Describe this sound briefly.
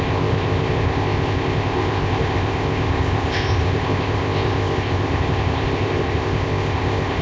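Cummins ISL9 inline-six diesel engine of a NABI 40-SFW transit bus, heard from inside the passenger cabin, running with a steady low drone and no change in pitch.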